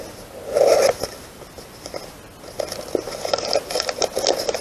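Brown kraft packing paper rustling and crinkling as it is pulled away from a small cardboard box, with light handling clicks and taps. There is a short rustle about a second in, then a run of small crackles toward the end, with one sharp click among them.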